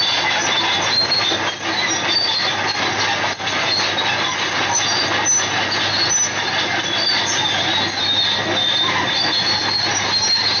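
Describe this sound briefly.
Caterpillar D6 crawler bulldozer working a road: its diesel engine runs steadily under the clank of the steel tracks, with a high squeal from the running gear.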